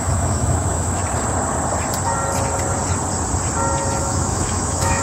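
Crickets chirping faintly over a low steady hum.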